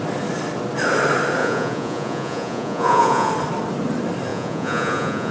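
A man breathing out hard in short puffs, about every two seconds, his mouth burning from 13-million-Scoville chilli extract.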